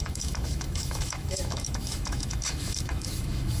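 Irregular light metallic clicks and ticks from a thin-walled spark plug socket and extension turning a new spark plug into its hole until it snugs up tight.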